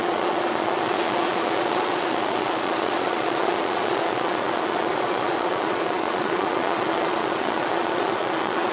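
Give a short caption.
Radial-axial ring rolling mill running as it rolls a red-hot steel ring.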